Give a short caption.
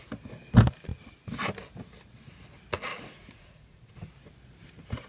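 Hands pressing and kneading kinetic sand on a tabletop: irregular soft thumps and scrapes.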